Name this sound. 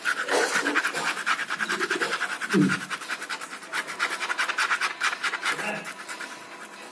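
pen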